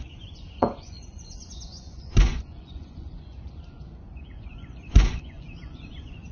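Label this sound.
cherries dropping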